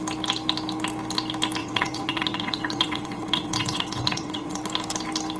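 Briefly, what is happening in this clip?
Anti-gravity humidifier fountain: a thin stream of water falls into its basin in many small, irregular drips and splashes, over a faint steady hum.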